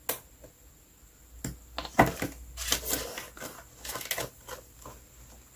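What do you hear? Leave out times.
Hands handling clear plastic cash envelopes in a ring binder and polymer banknotes: faint rustling and crinkling with scattered light taps and clicks.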